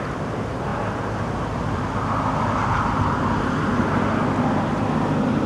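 Steady low rumble of outdoor background noise, swelling slightly about two seconds in.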